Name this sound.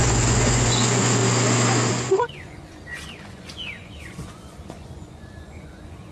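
outdoor ambience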